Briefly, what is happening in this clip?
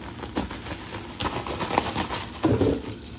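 Crinkling and rustling of a silver bubble-foil insulated packaging liner as it is handled and cut open with scissors.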